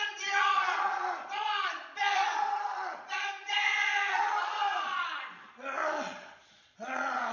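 A man letting out long, loud yells of exertion one after another, about five, each falling in pitch as it trails off, as he strains to bend a chin-up bar.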